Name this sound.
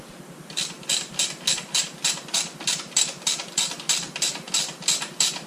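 ratchet wrench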